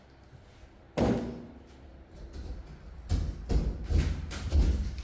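A single sharp knock about a second in that rings off briefly, then a run of several heavier thumps and bumps over the next two seconds.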